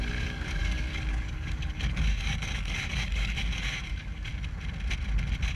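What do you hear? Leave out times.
Motorcycle engine running on the road under heavy wind buffeting on the camera microphone.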